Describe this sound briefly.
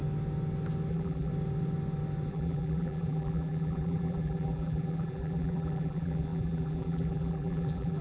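Steady cabin drone inside an Airbus A319 airliner moving on the ground with its jet engines at idle: a constant low hum with a few faint steady tones above it.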